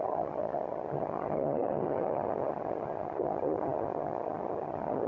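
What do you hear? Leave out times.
Muffled outdoor noise on an open beach: a steady rushing haze that swells a little now and then.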